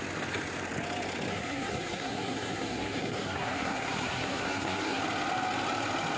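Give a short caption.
Farm tractor's diesel engine running steadily while its front loader bucket pushes into soil.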